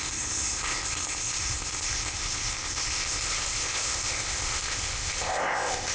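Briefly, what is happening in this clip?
Chicken thighs and a pompano sizzling on a charcoal grill: a steady hissing, with a few soft pops scattered through it.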